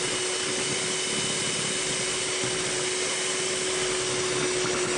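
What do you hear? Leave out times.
Electric hand mixer whipping cream in a plastic jug: a steady motor hum with a steady whine, running at an even speed throughout.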